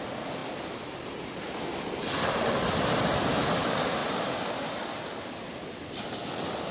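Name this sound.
sea waves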